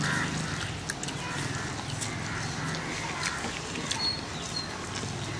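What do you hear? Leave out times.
Animal calls.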